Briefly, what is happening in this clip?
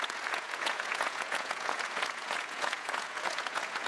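Audience applauding steadily: dense, continuous clapping that holds an even level throughout.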